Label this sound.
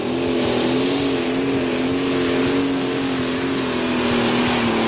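tractor engine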